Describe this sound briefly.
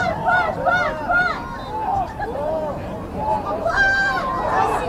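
Several voices shouting and calling out over one another around a rugby ruck.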